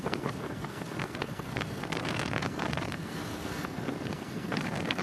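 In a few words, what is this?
bus horn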